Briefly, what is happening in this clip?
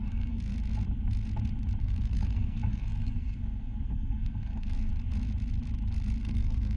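Side-by-side UTV's engine running steadily as it drives along a rough, muddy trail, with frequent clicks and rattles throughout.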